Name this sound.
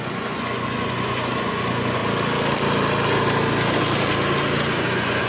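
motorcycle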